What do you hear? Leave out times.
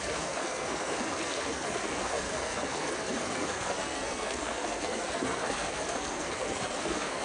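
Small mountain brook babbling steadily, with a few brief louder splashes now and then.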